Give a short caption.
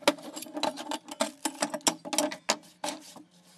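Drill stand parts being unpacked and handled on a wooden table: many scattered clicks and knocks of metal and plastic pieces picked up and set down, with a spell of rustling wrapping or paper.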